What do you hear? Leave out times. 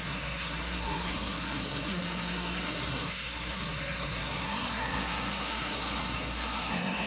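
Thermwood M-90 five-axis CNC router machining MDF: a loud, steady machine hum with a higher tone that comes and goes.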